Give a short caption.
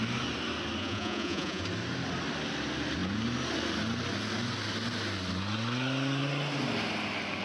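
Off-road trials vehicle's engine revving in repeated bursts.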